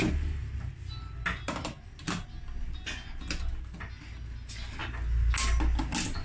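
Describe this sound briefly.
Plastic clicks and knocks of a power plug being worked into a power strip and its cord handled.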